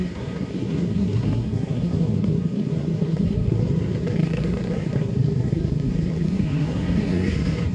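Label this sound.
level crossing alarm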